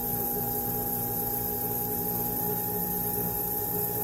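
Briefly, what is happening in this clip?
Electric potter's wheel running, its motor giving a steady hum with a few fixed tones.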